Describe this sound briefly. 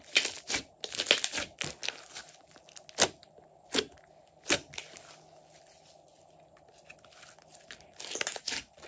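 A large mass of thick slime squeezed and kneaded by hand, giving irregular crackles and pops of trapped air.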